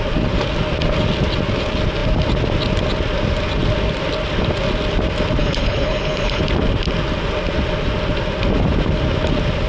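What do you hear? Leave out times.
Wind buffeting the microphone of a camera riding along on a moving road bike: a steady low rumble.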